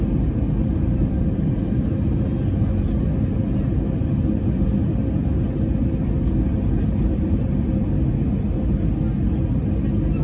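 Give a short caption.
Airliner cabin noise during the landing descent: a steady rumble of the engines and rushing air, with a constant low hum running through it.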